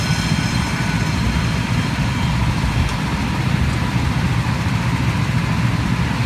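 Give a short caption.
Go-karts running on the track: a steady low engine drone.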